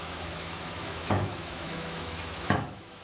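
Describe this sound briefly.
Hot oil sizzling in a frying pan as beaten eggs go in over fried onions and mushrooms.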